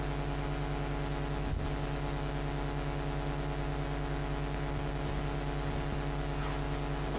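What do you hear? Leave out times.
Steady electrical mains hum with its stack of overtones.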